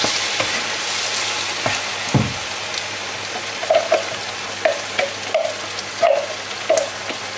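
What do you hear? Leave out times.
Grated tomato sizzling in hot olive oil with sautéed onion and pepper, stirred with a wooden spoon.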